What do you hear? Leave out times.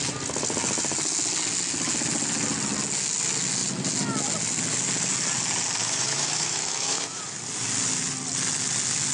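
Several demolition derby cars' engines running and revving loudly across the arena.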